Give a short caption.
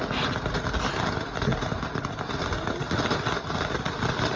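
Ground fountain firework spraying sparks.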